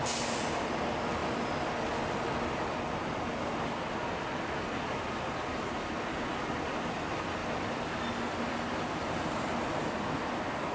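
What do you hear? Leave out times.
Steady rumble of idling fire trucks and street traffic.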